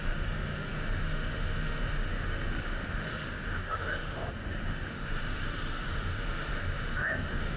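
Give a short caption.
Four-stroke single-cylinder trail bike engine running on the move, heard from the bike itself with wind noise on the microphone.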